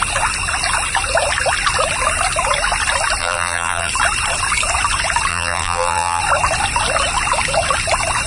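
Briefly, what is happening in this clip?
A small stream trickling and bubbling steadily.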